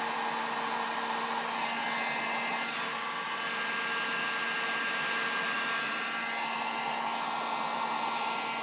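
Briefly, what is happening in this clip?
Drill Master heat gun running steadily, a rush of hot air over a constant motor hum, as it shrinks heat-shrink tubing over a soldered wire splice.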